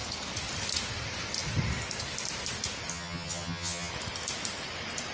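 Rain and water dripping from a roof: a steady hiss scattered with sharp drip ticks, with a brief low rumble about two seconds in.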